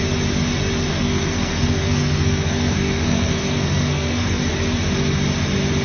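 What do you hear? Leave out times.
Temperature forcing system running: a steady machine drone with several low hum tones under an even air hiss.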